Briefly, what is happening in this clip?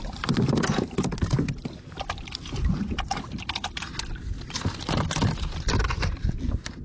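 Plastic fishing-gear containers being handled on a plastic kayak: irregular knocks, clicks and scrapes against the hull, with water splashing and gurgling as a perforated live-bait container is dipped over the side. A low rumble of wind runs underneath.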